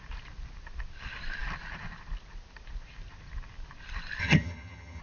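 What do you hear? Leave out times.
Handling noise on a body-worn camera: a sleeve rubbing across it in three short bursts of rustling.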